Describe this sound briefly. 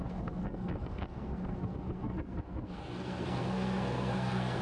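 Yamaha 90 hp outboard motor running steadily with the boat under way, a constant engine drone.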